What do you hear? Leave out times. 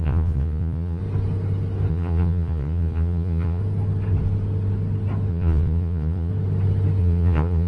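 John Deere 200LC (Hitachi EX200) excavator's diesel engine running steadily as the arm and bucket swing and move, with a few sharp knocks from the bucket and linkage scattered through.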